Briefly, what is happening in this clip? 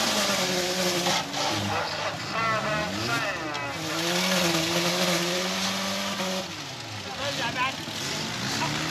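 Several demolition-derby cars' engines revving over one another, their pitch rising and falling again and again.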